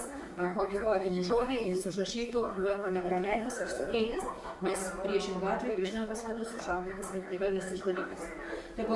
Cold War Museum in the former nuclear missiles base.
Lithuania, 17 August 2016, ~11:00